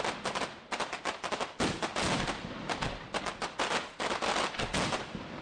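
Fireworks display: a dense barrage of loud bangs, several a second, with the heaviest booms near the start, about halfway and near the end.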